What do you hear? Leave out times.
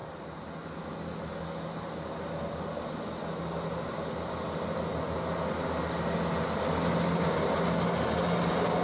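Chiltern Railways Class 165 diesel multiple unit pulling out of the station: its diesel engines drone and its wheels run over the rails, growing louder as it passes close.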